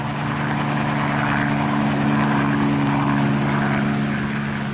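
Helicopter engine and rotor running steadily, heard from inside the cabin: an even drone with several low tones held at a constant pitch.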